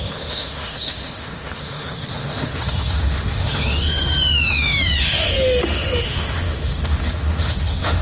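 Small birds chirping repeatedly in the park trees over a low steady rumble. About halfway through, one long whistled call falls in pitch, and a single sharp click comes about five and a half seconds in.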